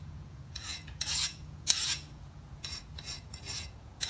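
Steel hand file scraped across the edge of a freshly quenched knife blade forged from a saw blade, in a file test: several short rasping strokes. The blade has hardened, though not fully: it is not super hard.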